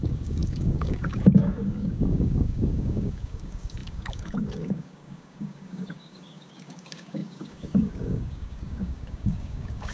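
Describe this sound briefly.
Old Town Saranac 146 canoe moving on a river: wind rumbling on the microphone, with water splashing and scattered knocks against the hull.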